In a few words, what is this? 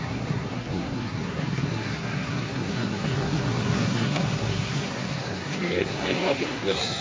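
traffic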